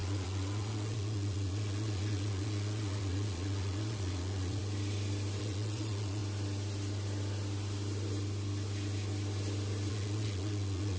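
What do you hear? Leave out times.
Cobbler's shoe finishing machine running with a steady low hum from its motor and spinning wheels, while the old sole is held against a wheel to break its welt stitches.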